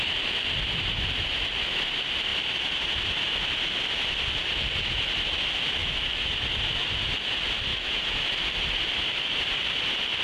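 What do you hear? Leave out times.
Water pouring over a low concrete dam's spillway and falling onto the rocks below: a loud, steady rush of white water.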